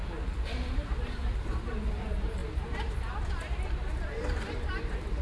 Binaural recording of the square. First of several recordings to describe the square acoustically. The 19th of May 2017 was a rainy day, the cars are quite loud.
Koblenz, Germany, May 2017